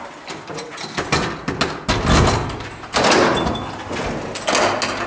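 Key turning in a hotel room door lock and the door handle being worked: a series of metallic clicks and clunks, the loudest about two and three seconds in.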